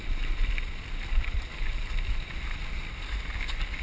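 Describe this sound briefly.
Wind buffeting the microphone of a helmet camera on a mountain biker riding fast over a gravel singletrack, an uneven low rumble mixed with tyre noise.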